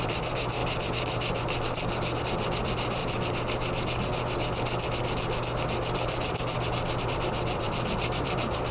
Sound effects > Human sounds and actions
Someone filing it's fingernails.